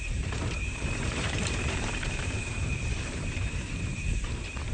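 Wind buffeting the microphone of a mountain bike's POV camera while riding a dirt trail, with the rumble of the tyres on dirt and a few sharp knocks and rattles from the bike. A steady high whine sits underneath.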